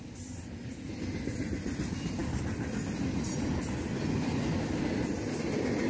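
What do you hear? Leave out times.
Double-stack intermodal well cars rolling past, a steady loud rumble of steel wheels on rail. It dips briefly in level a few times, as gaps between the cars go by.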